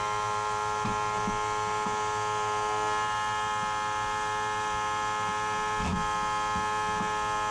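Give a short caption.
Cessna 172S auxiliary electric fuel pump running for engine priming.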